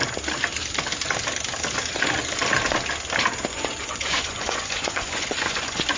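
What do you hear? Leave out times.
Outdoor ambience.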